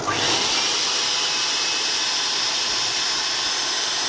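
Homemade turbocharger-based turbojet spinning on its starter: a steady rushing hiss of air with a faint high whine, which steps up suddenly about half a second in and then holds steady.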